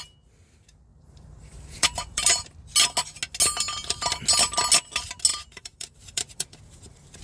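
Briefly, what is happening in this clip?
Metal clinking and rattling as the clutch release bearing and release fork are handled and worked with a hand tool inside a BMW 120i gearbox bell housing. Sharp clinks come in quick clusters, some leaving a short ring.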